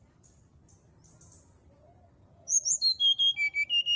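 Brown-chested jungle flycatcher singing: faint high chirps, then, from a little past halfway, a loud phrase of clear whistled notes stepping down in pitch, with a quick rising note near the end.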